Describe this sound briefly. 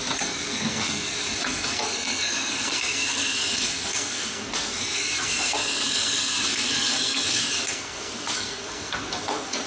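Paper baking-cup forming machine running: a rapid, irregular run of sharp metallic clicks and knocks from its forming mechanism over a steady mechanical hum and a hiss.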